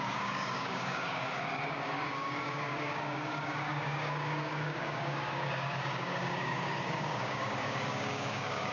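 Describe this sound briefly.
Small front-wheel-drive compact race cars running laps on a paved oval, their engines rising and falling in pitch as they pass, with tyres squealing at times in the turns.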